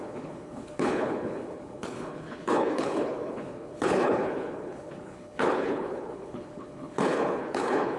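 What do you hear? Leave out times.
Tennis rally.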